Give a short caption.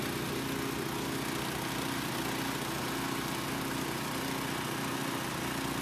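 Small petrol engine on a grass chopper running steadily at full throttle, turning the belt-driven chopper rotor empty with nothing being fed.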